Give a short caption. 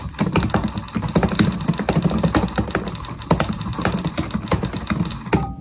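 Fast, continuous touch-typing on an Acer laptop keyboard, keys clicking in a rapid, uneven patter at about 100 words per minute.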